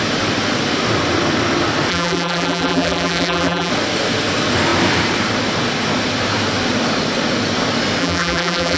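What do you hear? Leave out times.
Steady workshop machinery noise: an even rushing sound with a faint low hum underneath, unchanging throughout.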